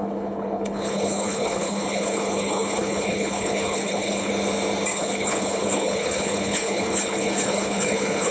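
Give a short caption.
Tool post grinder's electric motor and small grinding wheel running with a steady hum while grinding the inside of hardened three-jaw lathe chuck jaws.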